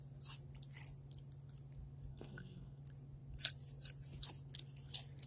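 Close-up crunching and chewing of red spicy hot chips: irregular sharp crunches in two clusters, near the start and again in the second half, with a quieter stretch between. A steady low hum runs underneath.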